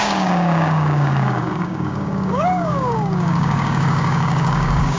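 Chevrolet Corvette C8 Stingray's 6.2-litre V8 running through an ARMYTRIX valvetronic catback exhaust, dropping back from a rev in the first second and a half, then holding a steady idle. A brief thin tone rises and falls about halfway through.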